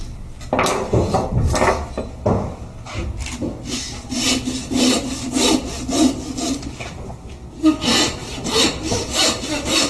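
Hand-held bow meat saw cutting through a lamb carcass between the fourth and fifth ribs, its blade rasping in quick, repeated back-and-forth strokes through bone. The sawing starts about half a second in.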